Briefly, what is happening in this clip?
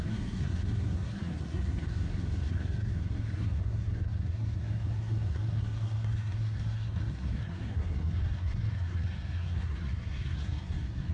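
A line of BNSF diesel freight locomotives passing close by.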